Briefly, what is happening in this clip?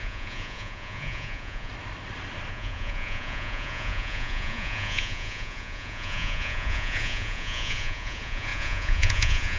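Skis sliding downhill over snow: a steady hiss of the skis with wind rumbling on the microphone, swelling and easing with the turns.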